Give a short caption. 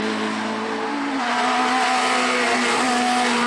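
Hillclimb racing cars, among them an Opel Kadett C, taken one after another at full throttle: engines revving high, dropping and climbing again with each gear change through the bends.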